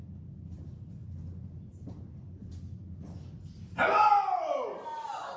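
Low steady rumble of room noise in a small theatre. About four seconds in, one voice breaks in with a loud, drawn-out shout that falls in pitch, and more shouting follows.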